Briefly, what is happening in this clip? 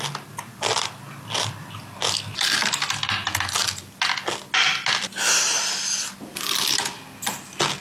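Dry, crunchy fried stick noodles (mie lidi) being bitten off and chewed close to the microphone: a rapid run of sharp crunches, one after another.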